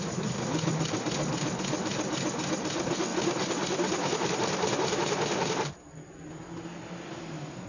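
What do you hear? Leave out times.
Small motorized earthquake shake table shaking a model bridge of thin strips.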